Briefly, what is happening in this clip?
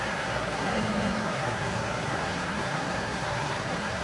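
Oldsmobile 442's V8 engine starting.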